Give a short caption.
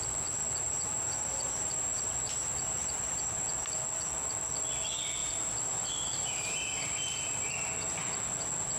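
Forest insects keep up a steady high-pitched drone.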